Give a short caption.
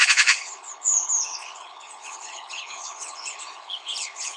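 Birds chirping.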